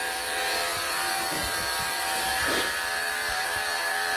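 Wahl professional electric pet clippers running with a steady buzz.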